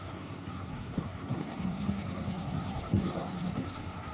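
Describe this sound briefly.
HMT 1811 18 hp tractor's diesel engine labouring under a heavy trailer load, its revs rising and falling in surges.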